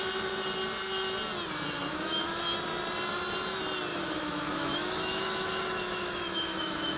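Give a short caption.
FPV drone's electric motors and propellers whining loudly and steadily in flight, heard through the onboard camera; the pitch dips and recovers several times as the throttle is eased and opened again.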